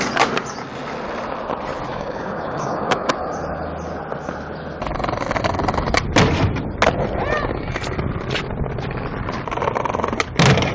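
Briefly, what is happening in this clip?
Skateboards rolling on concrete, with repeated sharp clacks of tail pops and landings.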